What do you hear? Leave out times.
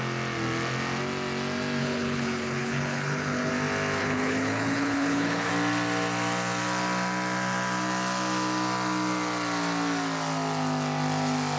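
V-8 engine of a hot rod Cockshutt 570 pulling tractor at full throttle, dragging the pulling sled.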